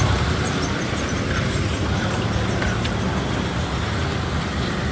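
Road traffic: a steady low rumble of passing cars.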